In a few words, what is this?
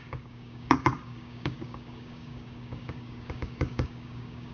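spoon stirring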